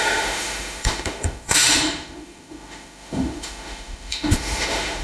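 A few sharp clicks and knocks, the loudest about one and a half seconds in, with two lighter ones near the end.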